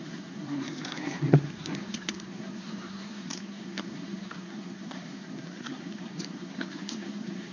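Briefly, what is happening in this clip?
Steady low rumble of a small fishing boat at sea.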